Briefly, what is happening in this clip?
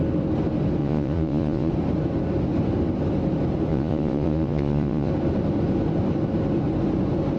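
Boeing 737-700 cabin noise in flight: a steady, loud drone of the CFM56-7B engines and rushing airflow heard through the fuselage, with a faint steady hum above it.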